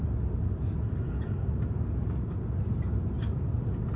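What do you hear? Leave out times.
Steady low roar of an Airbus A350-900's Rolls-Royce Trent XWB engines and rushing air, heard inside the passenger cabin as the jet comes in to land.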